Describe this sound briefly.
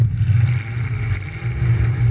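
Demolition derby car's engine running loud through short open exhaust stacks sticking up through the hood, heard close from on board. It makes a steady low drone.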